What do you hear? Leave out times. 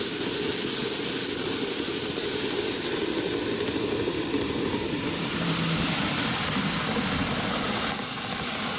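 N gauge model electric trains running on curved track: a steady hissing rattle of small motors and wheels on the rails.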